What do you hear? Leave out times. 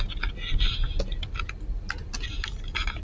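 Typing on a computer keyboard: an irregular run of quick keystrokes.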